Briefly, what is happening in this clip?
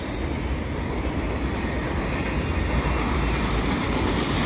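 CN double-stack container well cars rolling past on a steel girder railway bridge: a steady rumble of freight wheels on rail, growing slowly louder.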